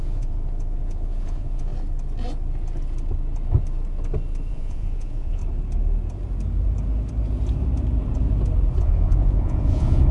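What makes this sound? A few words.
police siren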